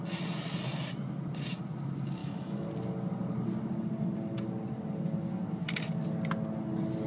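Aerosol can of WD-40-type penetrating fluid sprayed in short hissing bursts at a fitting on a 6.0 Powerstroke's high-pressure oil pump: one burst about half a second in, a short one just after, then fainter puffs. A few light metallic taps follow near the end, over a steady low hum.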